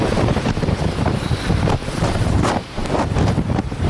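Wind buffeting the camera microphone on a ship's deck, an uneven, gusty low rumble that dips briefly near the end.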